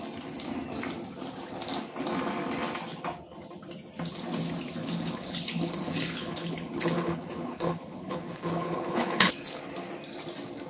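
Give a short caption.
Kitchen tap running into a stainless steel sink while brass vessels are washed and rinsed, with frequent clinks and knocks of brass against the steel.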